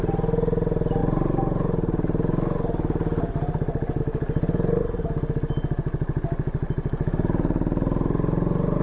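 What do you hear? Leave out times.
Motorcycle engine running steadily while being ridden at an even pace over a muddy, rough road, with road and wind noise.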